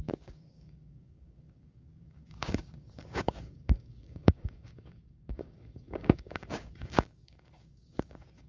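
Irregular taps, clicks and short scrapes of a fingertip on a phone's touchscreen and body, picked up close by the phone's own microphone, with a low steady hum underneath.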